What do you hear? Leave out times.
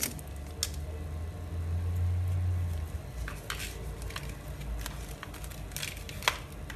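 Hands unwrapping a foil-wrapped stock cube, crumbling it over whole tilapia and rubbing it into the fish: scattered crinkles, crackles and light clicks, over a steady low background hum.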